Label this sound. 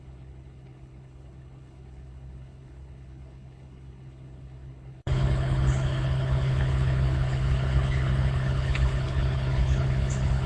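boat motor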